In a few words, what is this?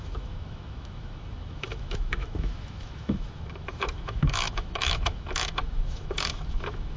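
ratchet wrench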